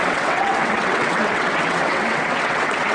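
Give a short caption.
A large audience applauding steadily, a dense even clapping.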